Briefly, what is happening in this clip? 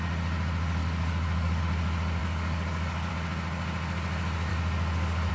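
Komatsu D58P crawler bulldozer's diesel engine running steadily with a deep drone as it pushes dirt.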